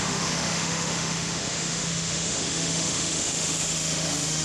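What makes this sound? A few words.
vehicle engine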